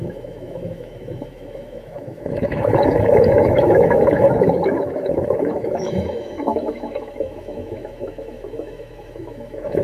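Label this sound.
diver breathing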